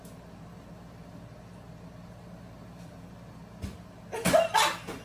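Steady low hum of a spinning ceiling fan. There is a single knock a little under four seconds in, then two short, loud bursts of a person's voice soon after.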